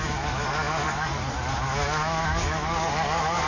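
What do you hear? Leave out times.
Two-stroke petrol brush cutter running at a distance, its engine pitch repeatedly rising and falling as it is revved into the overgrown vegetation.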